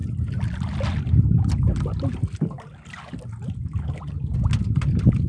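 Wind buffeting the microphone and water lapping against the side of a small outrigger boat, a steady low rumble with scattered faint knocks.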